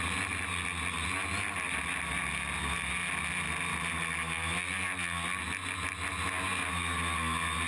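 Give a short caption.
Homemade quadcopter's brushless motors and propellers, heard from a camera mounted on the frame beside one motor.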